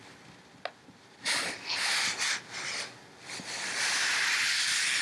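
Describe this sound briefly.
Hand scratching and rubbing through a curly-coated dog's fur, with blanket and clothing rustling.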